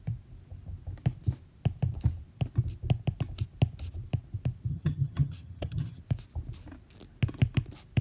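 Stylus writing on a tablet: irregular taps and light scratches of the pen tip as large letters are written.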